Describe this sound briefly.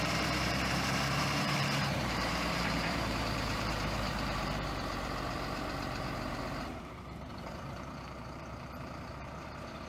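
Caterpillar 3116 six-cylinder turbo diesel in a 1990 GMC TopKick, idling steadily.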